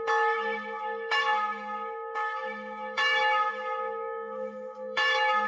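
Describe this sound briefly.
Bronze church bell swinging under a motor-driven chain wheel.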